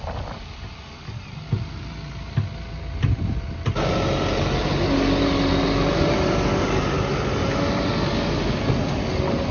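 Tata Hitachi Shinrai backhoe loader's diesel engine running, with a few short knocks in the first few seconds. About four seconds in, it turns suddenly louder and steady, with high whining tones over the engine.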